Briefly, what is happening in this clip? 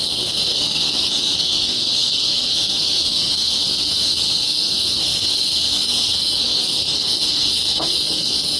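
Cicadas calling in a loud, steady, high-pitched chorus that does not let up.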